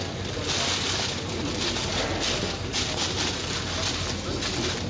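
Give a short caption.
Sheet of white paper rustling and crinkling in short bursts as it is folded and pressed around a packed tray, over a steady low hum.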